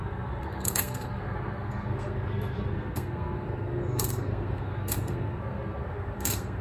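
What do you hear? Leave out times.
Steel Gracey curette scaling the teeth of a dental typodont.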